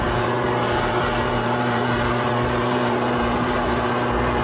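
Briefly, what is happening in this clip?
Leaf blower running steadily at full speed, its air blast driving acorns and dirt across the ground.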